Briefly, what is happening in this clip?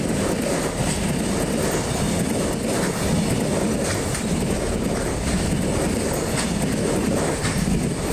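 Container freight train hauled by an EH500 electric locomotive passing close by: a steady rumble and rhythmic clatter of wagon wheels over rail joints.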